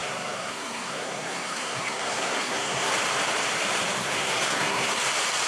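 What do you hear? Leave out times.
Sea waves breaking on rocks and washing back through them.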